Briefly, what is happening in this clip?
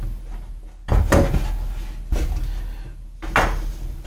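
Polycarbonate plate being shifted and seated by hand inside a metal computer tower case: a few knocks and scrapes.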